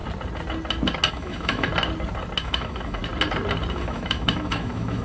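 Wooden spinning wheel turning as yarn is spun, its mechanism giving uneven light clicks, about three or four a second.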